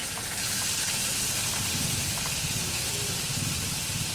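Chopped onions sliding into hot oil with cumin seeds and curry leaves in a kadhai, sizzling steadily. The sizzle grows a little louder about a second in as the onions land in the oil.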